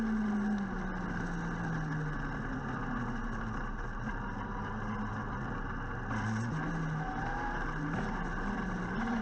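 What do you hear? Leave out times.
A restricted micro sprint car's motorcycle engine running, heard from the cockpit.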